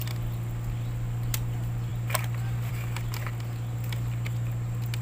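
A steady low hum, with a few light clicks and taps as a fishing hook and line are handled by hand.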